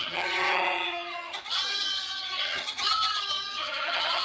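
Lambs and goats bleating in a pen, several long calls overlapping one after another.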